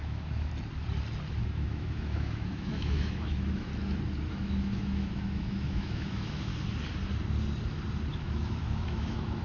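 A steady low engine drone over the lake, with wind rumbling on the microphone.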